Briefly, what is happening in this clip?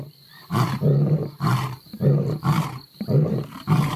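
Male lion roaring.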